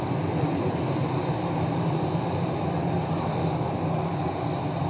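Jet airliner's engines running on the runway as it rolls for takeoff, heard from across the airfield: a steady low rumble with a thin high whine on top.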